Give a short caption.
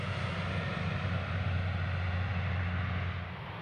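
Bombardier Dash 8 Q400 turboprop at takeoff power: a loud, steady low drone from its six-bladed propellers that grows louder as it passes.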